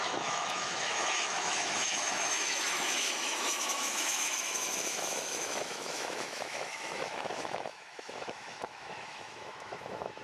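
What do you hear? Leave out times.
ATR-type twin-turboprop airliner on final approach with its gear down, passing low overhead.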